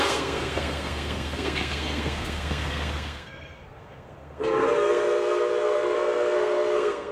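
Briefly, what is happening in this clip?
A Southern Railway steam locomotive's chime whistle blows the grade-crossing signal of long, long, short, long as the train approaches a road crossing. After the last blast the coaches roll through with a steady rumble and clickety-clack of wheels on rail joints.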